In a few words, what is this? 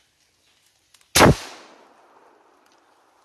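gunshot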